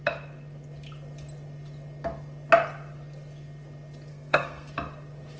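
A spoon knocking against a ceramic bowl while raw chicken is stirred into a spice marinade: five sharp clinks, the loudest about three seconds in, over a steady low hum.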